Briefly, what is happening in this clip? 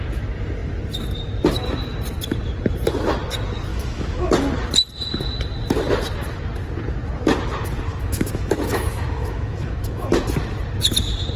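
Tennis rally on an indoor hard court inside an air-supported dome.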